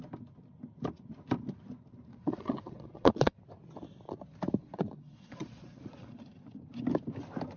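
Irregular clicks and knocks of hands working plastic plumbing fittings, hoses and water heater bypass valves in a camper's plumbing compartment, with a sharp double knock about three and a half seconds in.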